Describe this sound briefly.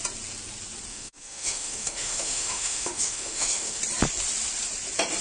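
Grated cauliflower sizzling in oil in a kadai while a metal spatula stirs and scrapes it around the pan, being fried on medium heat until soft.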